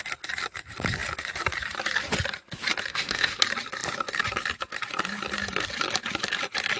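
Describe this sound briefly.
Steel spoon whipping instant coffee, sugar and hot water in a bowl for dalgona coffee: rapid, continuous clicking and scraping of the spoon against the bowl. The mixture is still thin and dark, early in the long whipping.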